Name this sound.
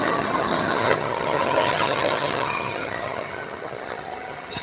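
wok spatula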